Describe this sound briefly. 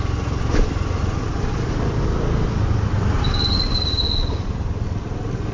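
Honda Activa scooter's small engine running while its tyres rumble over a rough, broken unpaved road, with occasional jolts.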